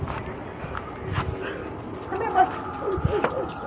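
A dog whimpering, a few short whines in the second half.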